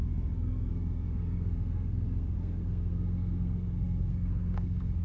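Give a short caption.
Steady low engine and road rumble heard from inside the cab of a vehicle driving along a dirt road.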